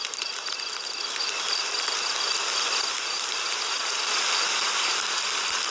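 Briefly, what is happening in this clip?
Pickup truck engine idling at about 1,000 rpm, with a fast, even mechanical ticking over it.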